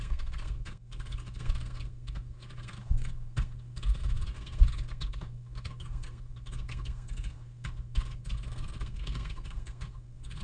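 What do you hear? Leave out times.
Continuous typing on a computer keyboard.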